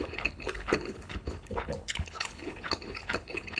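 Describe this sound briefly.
Close-miked chewing of a mouthful of instant noodles: a steady, irregular run of soft wet smacks and small crunches.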